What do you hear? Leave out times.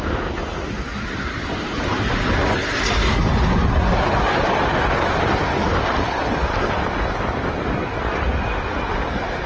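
Jet engines of a Boeing 787-9 airliner on final approach, a continuous rumble and whine.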